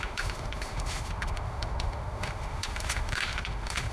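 Jump leads being untangled by hand: the metal clamps and cables clicking and knocking against each other in irregular small clacks, with a sharper clack a little after three seconds.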